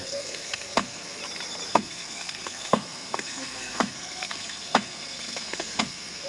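A blade hacking into the bark of a standing tree trunk, with sharp chops about once a second. A steady high chorus of crickets and other insects runs beneath.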